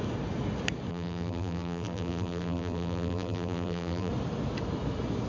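Steady roar inside a jet airliner's passenger cabin in flight: engine and airflow noise, with a faint click about half a second in.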